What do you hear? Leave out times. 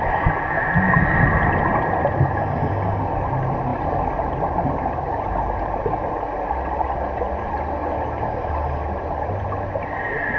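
Underwater sound of scuba divers breathing: a steady low rumble and hiss of water.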